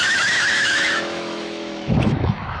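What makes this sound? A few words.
tire squeal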